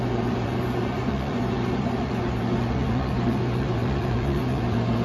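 Steady low electrical hum under a faint, even hiss: room tone.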